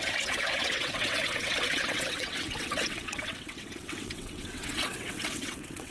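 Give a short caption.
Cooking oil poured in a stream from a steel pot into a large iron kadai, splashing into the oil already pooled in the pan.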